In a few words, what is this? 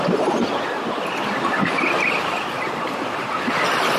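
waves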